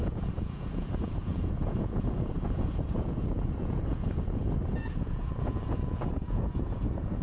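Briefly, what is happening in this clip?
Wind buffeting the microphone over the road and engine noise of a moving vehicle.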